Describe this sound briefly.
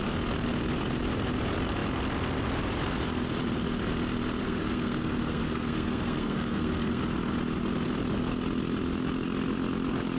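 Briggs & Stratton single-cylinder four-stroke kart engine running hard at racing speed, a steady loud drone whose pitch dips and rises a little as the revs change.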